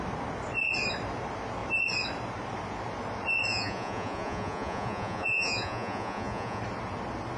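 Five short, high-pitched chirps at uneven intervals over about six seconds, above a faint steady hiss.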